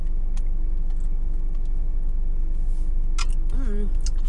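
Car engine idling, a steady low hum heard inside the parked car's cabin, with a faint steady tone above it.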